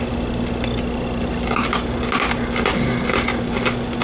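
A hard lime candy with a chocolate filling cracking between the teeth as it is bitten, then crunched: one sharp crack at the start, followed by about five separate short crunches spread over the next few seconds.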